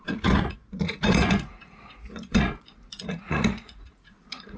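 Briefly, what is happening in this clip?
Metal side-foot bracket clinking and knocking as it is handled and set onto rubber anti-vibration mounts and their threaded studs: an irregular string of sharp metallic clicks and clunks.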